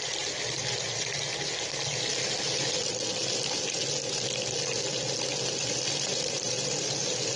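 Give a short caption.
Marinated fish pieces sizzling as they shallow-fry in hot oil in a kadhai.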